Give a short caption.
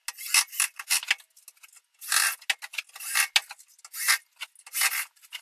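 Cordless drill driving screws into a plastic sprinkler valve lid, run in a dozen or so short, irregular bursts of the trigger.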